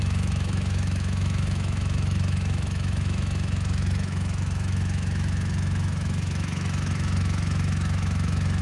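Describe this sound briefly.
Small wooden passenger boat's motor running steadily while underway, a low, even engine drone with a steady hiss over it.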